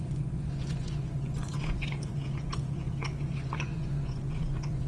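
A person biting into and chewing a slice of pizza, with faint scattered crunches, over a steady low hum.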